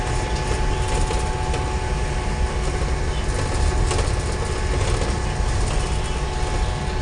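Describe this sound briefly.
Cabin noise inside an Isuzu Almazora minibus on the move: steady engine and road rumble with a steady whine, and short rattles and knocks from the body and fittings.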